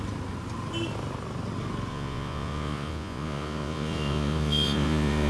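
Motorcycle engine running while riding in city traffic, climbing in pitch over the last couple of seconds as the bike accelerates. A brief high tone sounds about four and a half seconds in.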